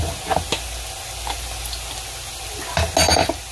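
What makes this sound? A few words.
frying pan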